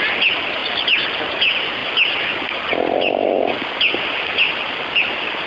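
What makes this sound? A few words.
bird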